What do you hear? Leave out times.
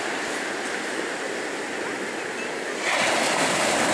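Small sea waves breaking and washing up a sandy shore: a steady surf hiss.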